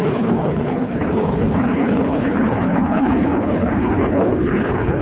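Saab JAS 39 Gripen C fighter's single turbofan jet engine, a loud, steady jet roar as the aircraft manoeuvres overhead.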